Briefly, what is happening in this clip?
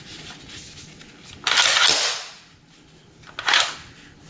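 Metallic clicks and a short rasping slide from handling the reassembled Browning BAR Mark 3 semi-auto rifle.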